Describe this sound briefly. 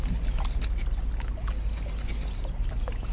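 Small waves lapping and trickling against a kayak's hull, with scattered light clicks and ticks over a steady low rumble.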